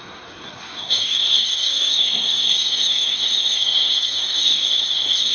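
A loud, steady, shrill high-pitched drone of summer cicadas that starts abruptly about half a second in.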